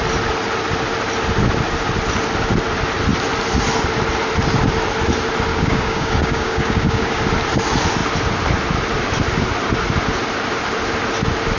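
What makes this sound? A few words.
room noise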